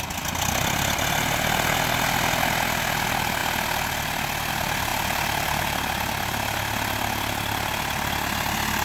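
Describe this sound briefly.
Piper Cherokee's piston engine idling steadily.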